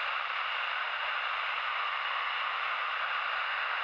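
Steady loud hiss of FM static from a handheld VHF/UHF transceiver's speaker, its squelch open on the AO-51 satellite downlink with no signal left as the pass ends.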